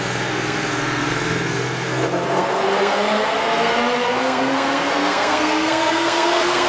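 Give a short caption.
2011 Mustang GT's 5.0 Coyote 32-valve V8, running through a Stainless Works exhaust under load on a dyno, heard from inside the cabin.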